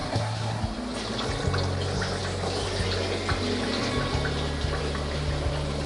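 Raw chicken pieces frying in hot oil in a karahi: a steady sizzle with small crackles.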